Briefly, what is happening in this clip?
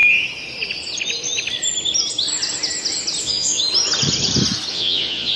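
Several forest birds calling and singing over one another, with fast chattering trills now and then. A few low thumps and rustles of movement close to the microphone sound underneath.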